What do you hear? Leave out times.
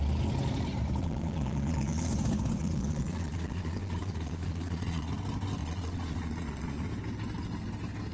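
Race car engines running loud and rumbling.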